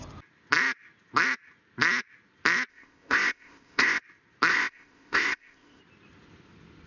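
A live decoy hen duck calls a series of eight loud, evenly spaced quacks, about one and a half a second, the calling that draws drakes in to the decoys.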